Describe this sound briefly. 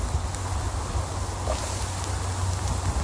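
Twigs burning in a small folding wood stove, giving a few sparse sharp crackles over a steady hiss of onions and peppers frying in oil in the pan, with a low rumble underneath.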